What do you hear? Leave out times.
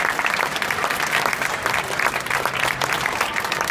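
Audience applauding: many hands clapping in a dense, irregular patter, some claps sharp and close.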